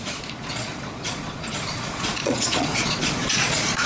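Wooden clock frame being handled and pressed together by hand: faint rubbing with a few light clicks and knocks, the sharpest a little before the end.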